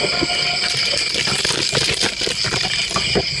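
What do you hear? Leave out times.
Steady high chirring of an insect chorus, with intermittent crinkling of plastic bags being filled by hand and a few sharper clicks and knocks.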